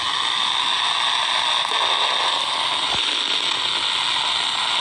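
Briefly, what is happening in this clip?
Shortwave static hissing from a Tecsun R9012 pocket radio's speaker while it is tuned between stations on the 49-metre band.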